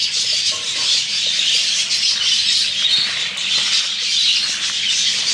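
Many birds chattering and squawking at once in a dense, continuous chorus of high calls.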